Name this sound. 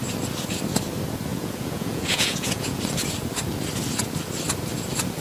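crochet hook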